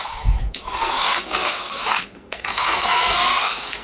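Small electric motor and plastic gears of a cheap 1:24-scale toy RC car whirring as it drives fast. The whir comes in three runs with short breaks in between, as the throttle is pressed and let go.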